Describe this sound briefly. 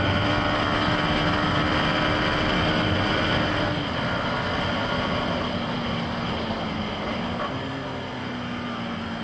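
Yamaha MT-15's single-cylinder engine pulling steadily at road speed.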